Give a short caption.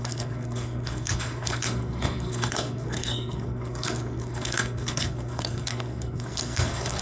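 A German shorthaired pointer chewing and crunching a hard treat.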